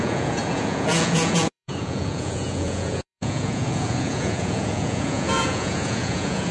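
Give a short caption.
Road traffic running past, engines and tyres, with vehicle horns sounding.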